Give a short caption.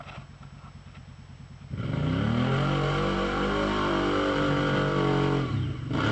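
ATV engine revving in short bursts.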